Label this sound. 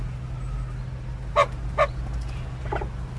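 partridge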